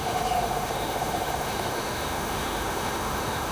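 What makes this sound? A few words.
insect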